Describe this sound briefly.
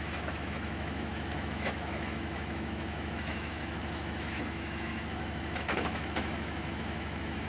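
Fishing boat's engine running with a steady low drone, with a few sharp knocks on deck.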